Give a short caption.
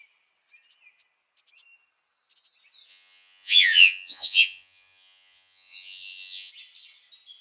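Grey-winged blackbird singing.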